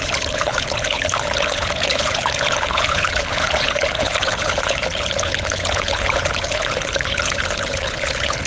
Beselich Niedertiefenbach, Ton - source of a little creek
outflow of a forest pond, source of a little creek (and some memories...) place revisited.
(Sony PCM D50)
Germany, 28 March 2016, 18:00